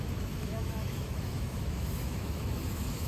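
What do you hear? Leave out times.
City street traffic at a busy intersection: cars and a small truck passing, over a steady low rumble.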